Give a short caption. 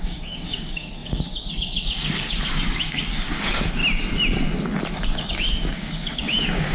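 Small songbirds singing faintly in several overlapping voices: short repeated chirping notes and thin, very high trills.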